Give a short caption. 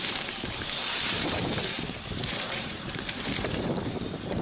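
Wind rushing over the camera's microphone while riding fast over pump-track rollers, with the wheels rolling over dirt and asphalt.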